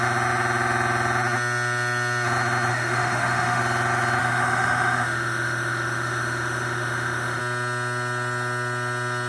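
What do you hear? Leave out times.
Electric motor running at a steady speed with a steady hum, likely driving the magnet rotor of an eddy-current water heater.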